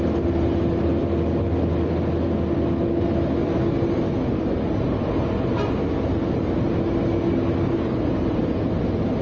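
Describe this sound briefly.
City bus running, heard from inside: a steady engine and drivetrain rumble with a whine that rises as the bus picks up speed, holds.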